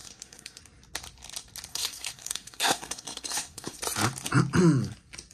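Foil wrapper of a Topps baseball card pack being torn open and crinkled by hand, a dense run of sharp crackles and rips. A brief low pitched sound comes about four seconds in and is the loudest moment.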